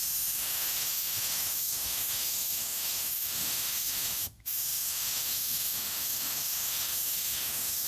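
Compressed-air gravity-feed paint spray gun hissing steadily as it atomizes and lays on clear coat. The spray runs in two long passes, with a brief break in the trigger a little past halfway.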